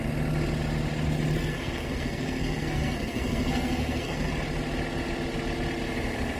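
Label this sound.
tractor engine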